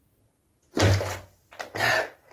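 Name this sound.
drinking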